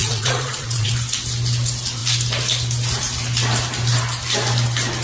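Water dripping and splattering irregularly onto a wet floor, many drips in quick succession, over a steady low hum.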